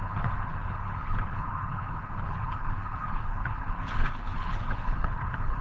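A brief splash of water at the shoreline about four seconds in, over a steady low rumble and hum.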